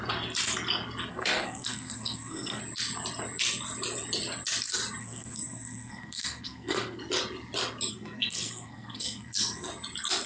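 Wet, faint eating sounds of Maggi noodles being slurped and chewed, made up of irregular soft smacks and clicks of the lips and mouth. A faint steady high whine comes in about a second in, drops out past the middle, and returns near the end.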